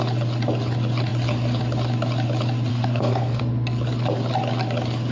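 Wire whisk stirring a dry semolina and flour mix in a plastic bowl: a faint soft scraping with a few light clicks, over a steady low hum.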